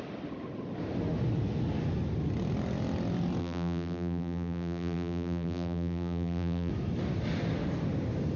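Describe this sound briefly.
Dense, loud din of many motorcycle engines running and revving together, with occasional sharper rises in the engine noise.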